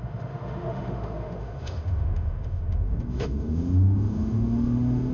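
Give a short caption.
Car pulling away from a stop, heard from inside the 2022 Honda Insight hybrid with the sunroof open.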